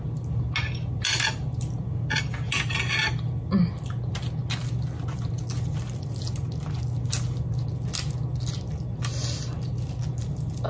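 Close-miked eating sounds. A spoon clinks against a plate several times in the first few seconds, the loudest knock about a second in. Then come softer clicks and short rustles as garlic naan is torn and used to scoop saag paneer, over a steady low hum.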